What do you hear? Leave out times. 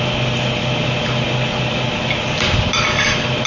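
Metal cutlery clinking and scraping against a plate.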